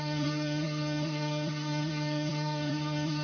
DV tape noise
The full 60 minutes caused me some download problems - I figured I'd drop this here for anyone having a similar issue. A clip from their description: This is my recreation of the noise in the background of a video shot on a consumer grade MiniDV camcorder (a well used one).
camcorder, tape